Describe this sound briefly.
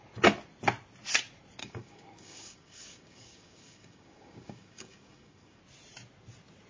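Strips of green cardstock handled and slid on a craft work board: soft paper rustling and rubbing, with a few sharp clicks and taps.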